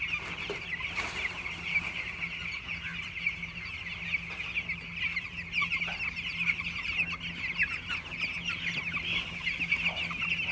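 A flock of broiler chicks peeping continuously, many short high cheeps overlapping in a dense chorus, as they crowd round a feeder pan to eat. A steady low hum runs underneath.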